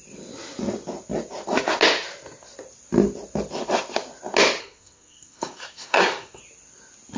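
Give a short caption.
Kitchen knife striking a plastic cutting board in groups of sharp knocks while slicing pork fat.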